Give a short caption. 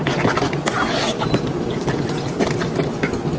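Spoon stirring thick, creamy macaroni and cheese in a pot: irregular wet squelches and light clicks of the spoon against the pot, over a steady low hum.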